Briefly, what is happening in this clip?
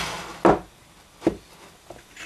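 Cardboard packaging handled by hand: a box scraping and sliding out of its cardboard sleeve, the lid opened, and paper leaflets rustling.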